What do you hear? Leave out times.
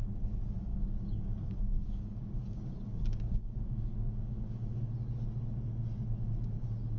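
Steady low rumble of a car's engine and tyres while driving along a city street at low speed, heard from inside the cabin.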